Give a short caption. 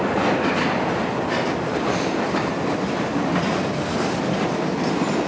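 New York City subway train running into the station: a loud steady rumble with the wheels clacking over rail joints.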